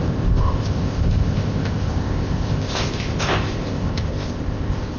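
Supermarket room tone: a steady low hum from refrigerated display cases and air handling, with a few light clicks and rustles about halfway through.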